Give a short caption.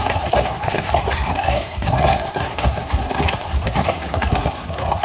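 Hooves of several saddle horses clopping at a walk on a wet gravel trail as a string of trail-ride horses passes, with many irregular hoof strikes.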